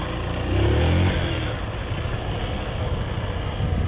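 Small motorcycle engine riding at low speed. Its pitch rises briefly about a second in as the throttle opens, then it settles to a steady low run.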